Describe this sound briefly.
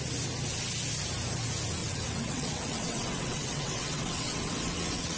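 Felt blackboard duster rubbing chalk off a blackboard in repeated back-and-forth strokes: a steady dry scrubbing.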